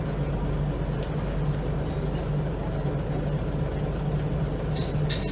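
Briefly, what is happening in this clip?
Scania L94UB bus's five-cylinder diesel engine idling steadily, heard from inside the passenger saloon.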